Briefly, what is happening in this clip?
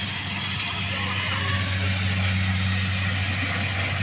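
An engine running steadily at an even speed, a low unbroken hum.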